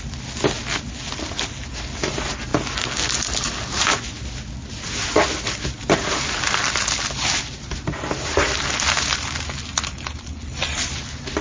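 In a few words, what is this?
slime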